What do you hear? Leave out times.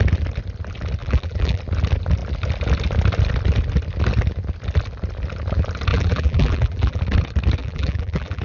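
Wind buffeting the microphone of a moving bicycle, heard as a steady low rumble with crackle over it.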